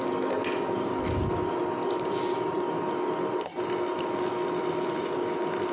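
Tempering spices sizzling in hot coconut oil in a pan on an induction cooktop: mustard seeds, then dried red chillies and curry leaves. A steady sizzling hiss over the cooktop's steady whine, dropping out briefly just past the middle.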